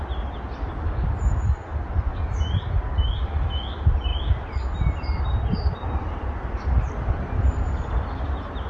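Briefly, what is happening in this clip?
Small birds chirping and singing with many short, high calls, over a low, uneven rumble.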